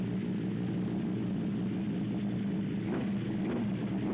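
Superbike engine running with a steady drone, held at constant revs.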